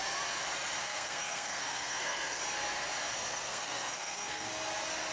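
Vytronix 3-in-1 stick vacuum cleaner switched on, its motor whining up to speed in the first moment and then running steadily at full power with a high whine.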